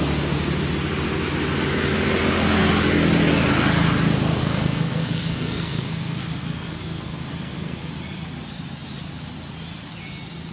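A motor vehicle's engine running steadily at a constant pitch, with no rise or fall in pitch. It grows louder to about three seconds in, then slowly fades, and cuts out abruptly near the end.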